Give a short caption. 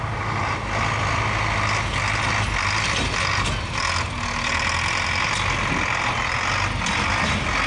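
Farm tractor engine running as the tractor drives closer, getting steadily louder, with rattling and clanking from the machine and its rear implement.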